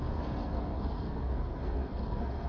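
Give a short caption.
Heavy wind rush on a motorcycle-mounted camera at road speed. Beneath it, the 5th-generation Honda VFR800Fi's V4 engine runs, its note rising and falling several times with throttle and gear changes.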